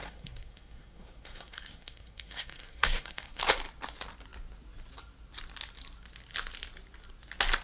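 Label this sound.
card pack wrapper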